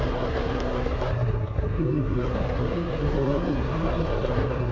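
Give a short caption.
Motor scooter being ridden: its engine runs with the pitch shifting as the throttle changes, under heavy wind rush on the microphone.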